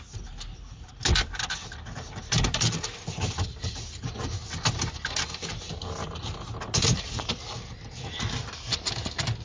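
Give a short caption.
VW Tiguan Mk2 clip-in plastic dashboard trim being pried out with a plastic trim tool.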